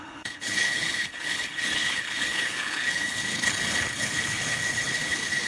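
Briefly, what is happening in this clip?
Wood lathe running with a steady high whine while a turning tool cuts the spinning pine vase blank, a rough scraping hiss of shavings coming off. The sound cuts out briefly a few times.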